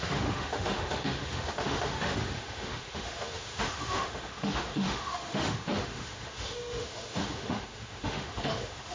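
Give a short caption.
Tokyu 1000 series GTO-VVVF electric train heard from inside the car while running: a low rumble with repeated clicks and knocks from the wheels over rail joints and points.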